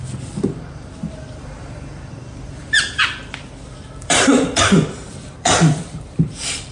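Baby monkey calling while being held: a short falling squeal about two and a half seconds in, then several short, coarse cries a little later.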